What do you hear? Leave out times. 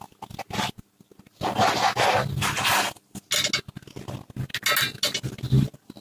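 Irregular scraping, rustling and clinking of a clamp-type oil filter wrench being worked onto a Maruti Suzuki Wagon R's oil filter.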